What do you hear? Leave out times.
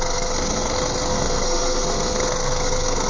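A vehicle engine idling steadily, heard from inside a stationary car, with a constant whine over it.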